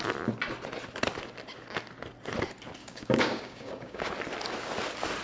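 Scissors cutting through a brown paper mailer bag, then the stiff paper crinkling and crackling as the bag is pulled open, with many small sharp clicks and rustles.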